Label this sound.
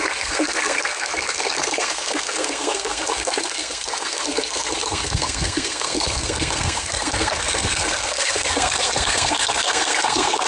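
stream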